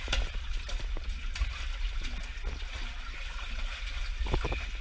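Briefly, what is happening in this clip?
Water rushing and splashing as riders slide down an enclosed tube water slide, with many short knocks and bumps against the slide walls over a steady low rumble.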